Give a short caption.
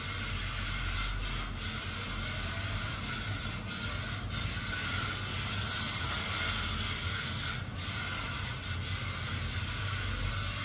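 A 1/28-scale RC drift car running on a printed track mat: a steady hissing rub of its tyres sliding, with a low hum underneath and a few faint ticks.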